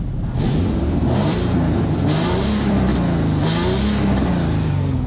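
Nissan 350Z's 3.5-litre VQ35HR V6 revved twice from under the car, the revs climbing slowly and falling back, with a hiss at the higher revs. The owner takes the hiss for exhaust gaskets blowing out, and blames the slow rise in revs on a muffler clogged by a mouse nest.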